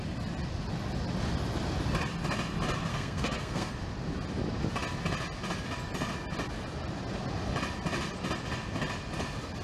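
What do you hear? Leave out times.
Freight cars rolling past close by.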